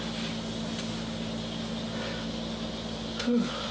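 Steady low electrical hum over room noise, with a sharp click and a brief snatch of voice about three and a half seconds in.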